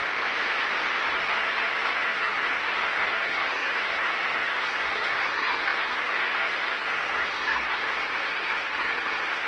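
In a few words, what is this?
audience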